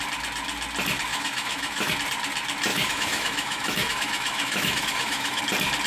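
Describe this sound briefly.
Miniature hit-and-miss engine running.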